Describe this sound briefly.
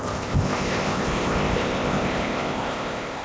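Ocean surf.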